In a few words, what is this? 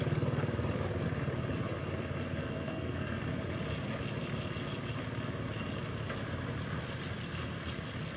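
excavator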